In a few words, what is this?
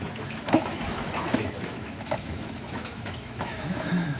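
clicks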